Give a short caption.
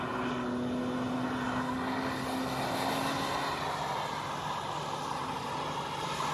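Cummins 6.7-litre inline-six turbo-diesel of a 2019 Dodge Ram held at steady high revs in a burnout, its rear tyres spinning on the pavement with a continuous hiss.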